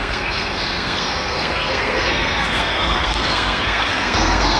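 Outdoor ambience: a steady faint hiss with a few faint bird chirps. A low rumble rises near the end.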